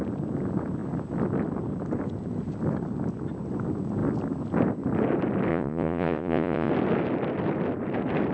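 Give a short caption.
Wind noise on the microphone, a steady rushing that rises and falls slightly in gusts.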